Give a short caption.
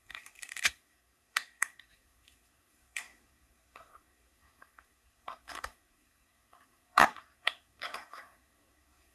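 Plastic toy food and a plastic toy knife being handled and cut: irregular sharp clicks, taps and short scrapes of hard plastic on plastic.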